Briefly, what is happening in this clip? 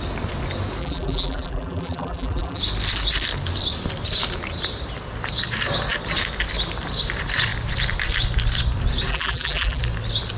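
Cats crunching dry kibble from a plastic bowl.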